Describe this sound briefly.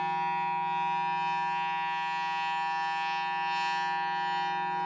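Federal Signal Thunderbolt 1003A rotating outdoor warning siren, reverse wired, sounding a steady alert tone. The tone holds one pitch throughout.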